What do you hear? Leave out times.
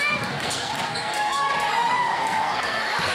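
Basketball game on a hardwood gym court: the ball bouncing and short high sneaker squeaks, over steady crowd chatter and shouts.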